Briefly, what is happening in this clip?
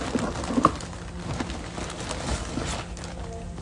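Soft crinkling and rustling of wet sheets of paper being handled, with scattered faint ticks.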